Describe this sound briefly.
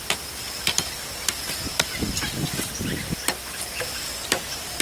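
Machete chopping into a wooden pole.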